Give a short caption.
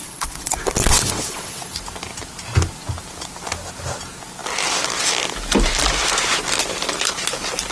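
Leather jacket rustling as it is pulled on and shifted about, with scattered small clicks.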